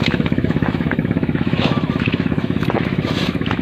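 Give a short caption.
An engine idling steadily with a fast, even low pulsing, with a few faint clicks or chirps over it.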